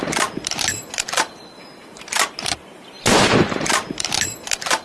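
Gunshots, each with a ringing tail, each followed by a quick run of sharp clicks and clacks. A second shot comes a little past three seconds in, and the same run of clicks follows it.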